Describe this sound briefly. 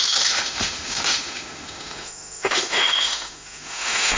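Pole-mounted harvesting sickle (egrek) hacking at an oil palm's fronds.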